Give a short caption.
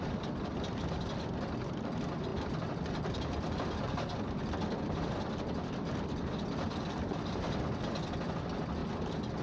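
Steady engine and road noise of a moving vehicle, heard from on board at a constant cruising speed, with a low rumble and no gear changes or other events.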